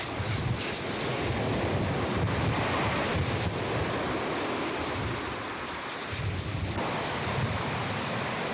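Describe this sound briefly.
Heavy surf from a rough sea breaking steadily onto a shingle beach, with wind buffeting the microphone in gusts.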